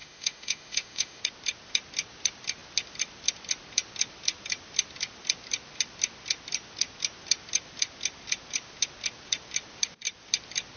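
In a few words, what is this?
ticking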